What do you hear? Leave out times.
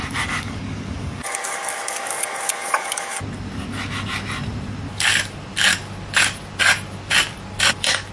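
Salt and pepper grinder being twisted over a salad.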